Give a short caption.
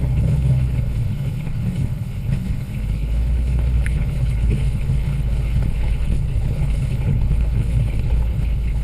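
Low, steady rumble of a Toyota Land Cruiser 80 Series driving slowly along a rough off-road trail, with a few faint ticks over it.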